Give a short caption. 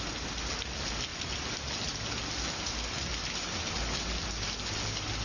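Steady heavy rain falling on pavement, grass and trees, an even hiss.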